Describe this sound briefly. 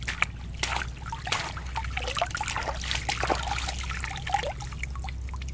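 Pond water splashing and trickling in irregular bursts as a woven basket of vegetables is rinsed at the water's edge.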